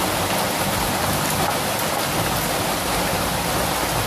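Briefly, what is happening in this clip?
Steady rain falling on the house, an even hiss.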